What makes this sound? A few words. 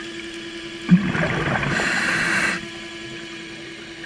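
scuba breathing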